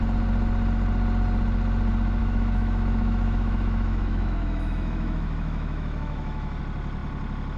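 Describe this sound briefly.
Tractor engine running steadily.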